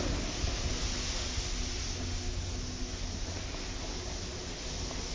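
Wind buffeting the camera microphone with a low rumble, over the steady hiss of a snowboard sliding on packed snow.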